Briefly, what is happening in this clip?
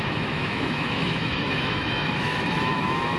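Coaches of a locomotive-hauled passenger train rolling past close by, their wheels on the rails giving a loud, steady rumble.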